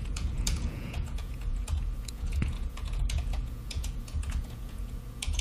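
Typing on a computer keyboard: a faint, irregular run of keystrokes over a steady low hum.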